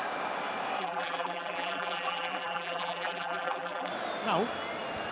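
Football stadium crowd noise, a steady wash of many voices that slowly eases, with a single spoken word near the end.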